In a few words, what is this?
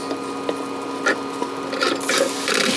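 knife, deep fryer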